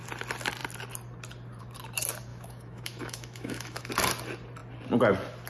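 Doritos tortilla chips being chewed, a string of crisp crunches with the loudest about three and a half seconds in, and a crinkle of the foil chip bag, over a steady low hum.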